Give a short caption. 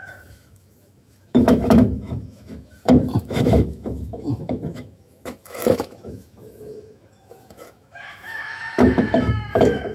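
Steel brake drum knocking and scraping as it is worked by hand over the rear brake shoes and onto the wheel hub, with several sharp clunks.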